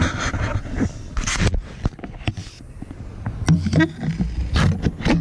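Handling noise: irregular knocks, clicks and scrapes as driftwood decor is lifted and moved about inside a glass reptile terrarium, over a low rumble of the camera being handled.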